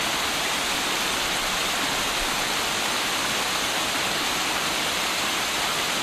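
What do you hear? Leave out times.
Small waterfall spilling over boulders into a rocky stream, a steady, unchanging rush of water.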